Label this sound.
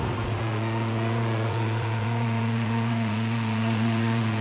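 engine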